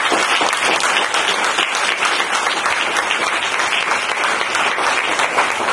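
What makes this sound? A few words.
applause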